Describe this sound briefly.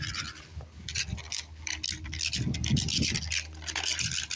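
Irregular scratchy rubbing and crackling close to a handheld phone's microphone.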